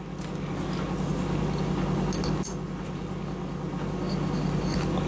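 Coaxial-cable F-connectors being screwed onto a metal TV splitter by hand: small metallic clicks and scraping, over a steady low hum.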